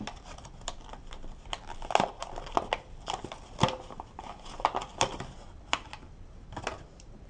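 Flashlight packaging being opened by hand: irregular crinkling and sharp crackles, with a few louder snaps.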